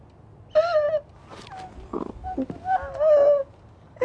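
A woman sobbing: a few high, wavering, broken cries about a second in and again near the end.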